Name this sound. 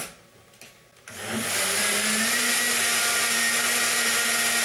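blender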